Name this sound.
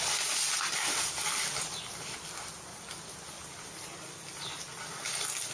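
canvas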